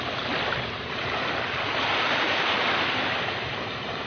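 Small sea waves lapping and washing up on a sandy shore, with one wave swelling in and washing up about two to three seconds in.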